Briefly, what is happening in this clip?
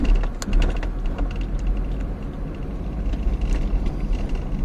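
A car driving, heard from inside the cabin: steady low engine and road rumble.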